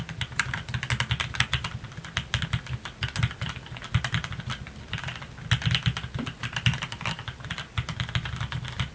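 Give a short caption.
Continuous typing on a Duck Jetfire mechanical keyboard fitted with lubed Cherry MX Vintage Black linear switches in a plastic plate: a rapid, steady run of key strokes.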